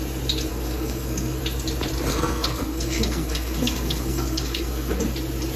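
Hot cooking oil sizzling in a pan, a steady hiss with scattered small pops and crackles. The oil is heated and ready for frying.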